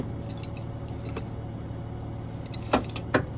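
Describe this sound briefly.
Tow chain with a steel J-hook clinking and rattling as it is worked around a car's control arm: a few faint clinks.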